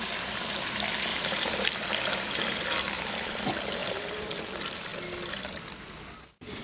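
Water poured in a steady stream into a kadai of fried spice masala, splashing into the thickening curry; the pouring stops abruptly about six seconds in.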